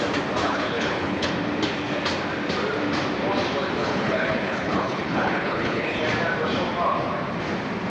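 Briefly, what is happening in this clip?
Passenger train's coaches rolling out of the station past the platform.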